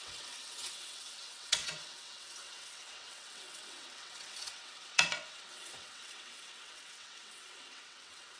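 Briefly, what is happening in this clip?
Chicken breasts frying in butter and chopped garlic in a cast-iron skillet: a faint, steady sizzle.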